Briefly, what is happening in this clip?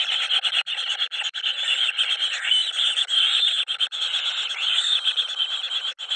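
Kingfisher nestlings begging together: a loud, continuous rasping buzz from several chicks at once, with a few short squeaks on top.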